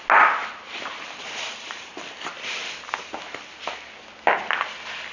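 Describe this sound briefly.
Footsteps scuffing and crunching over broken ceiling tiles and rubble on a hard floor.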